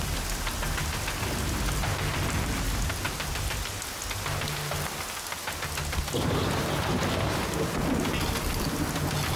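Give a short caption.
Heavy rain pouring steadily.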